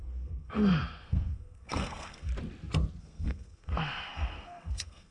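Breathy sighs or exhalations from a person, twice, each falling in pitch, among scattered knocks and clicks of gear being handled in a small boat.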